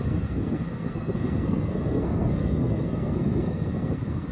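Kubota M6040SU tractor's four-cylinder diesel engine running steadily under load as it cultivates a flooded rice paddy, heard from a distance with a rough low rumble of wind on the microphone.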